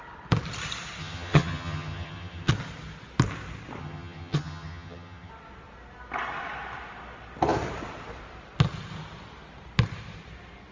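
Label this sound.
basketball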